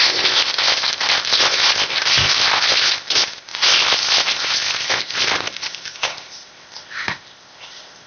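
Plastic wrapper of a Milka chocolate bar crinkling and tearing as it is unwrapped by hand; the crackling stops about five and a half seconds in, leaving a few faint clicks.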